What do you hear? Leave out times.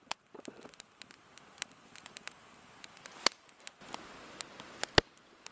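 Wood fire crackling, with irregular sharp pops and snaps over a faint steady hiss.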